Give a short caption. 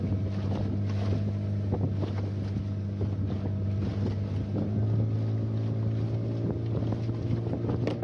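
A 15 hp outboard motor running steadily, pushing a small boat through the sea.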